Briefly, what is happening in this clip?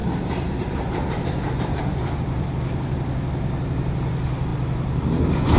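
Diesel engine of a Mitsubishi Fuso Super Great container truck running steadily at low speed as the truck creeps forward.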